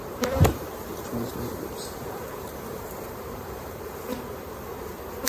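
Honeybees buzzing over an open hive as a steady hum, with a sharp knock about half a second in and a faint click near the end.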